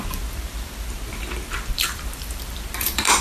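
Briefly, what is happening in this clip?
Close-miked eating of thick black-bean instant noodles that have turned sticky.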